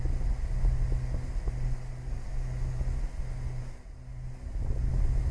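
Cabin drone of a Beechcraft G58 Baron's two six-cylinder Continental IO-550 engines and propellers in the climb after takeoff, the props pulled back to climb RPM. It is a steady low hum that goes briefly quieter about four seconds in.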